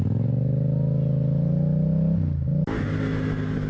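Motorcycle engine rising in pitch as the bike accelerates, then dropping off about two and a half seconds in. After an abrupt cut near three seconds, a different motorcycle engine runs at a steady note while riding.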